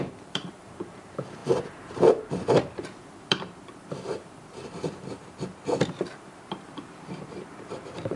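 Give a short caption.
Hand chisel paring and scraping oak inside the blade opening of a Japanese plane block.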